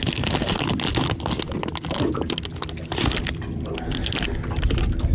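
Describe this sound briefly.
Plastic packet of soft-plastic fishing lures crinkling and rustling as hands dig into it and pull a lure out: a dense run of small crackles and clicks.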